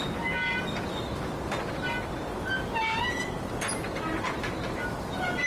Voie Romaine, Saint-Georges-lès-Baillargeaux, France - Château deau
MS SCHOEPS/ MicroMic/ ZOOM H6